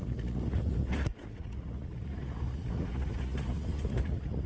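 Wind buffeting the camera microphone over the rumble of a mountain bike rolling downhill across a wooden slatted boardwalk and on along dirt singletrack. A brief rattle of clicks just after a second in, then the rumble drops off suddenly for a moment and builds back.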